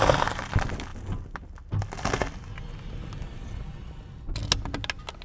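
Dry toasted bread slices crackling and crunching as a car tyre rolls over them and crushes them, a dense crackle for about two seconds, then another short crunch about two seconds in. A quick run of sharp clicks near the end.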